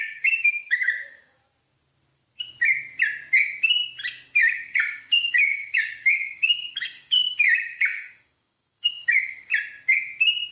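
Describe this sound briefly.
Yellow-vented bulbul (trucukan) singing loud and clear: fast runs of short, bubbly, downslurred notes, broken by brief pauses a few times.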